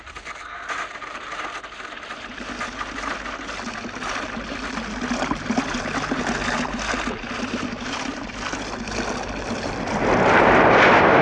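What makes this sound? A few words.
door, surf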